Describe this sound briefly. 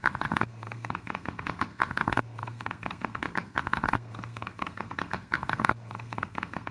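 A looped sound texture of rapid clicking and pattering.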